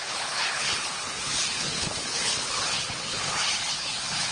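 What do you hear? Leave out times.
Boeing 757-200's twin jet engines spooling up and running at takeoff thrust on the takeoff roll.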